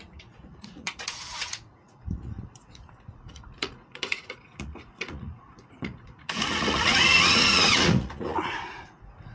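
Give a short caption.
Cordless drill driving a self-tapping screw into a metal truck cap.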